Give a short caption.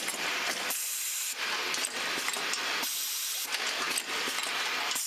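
Automatic bottle feeder and filling machine running.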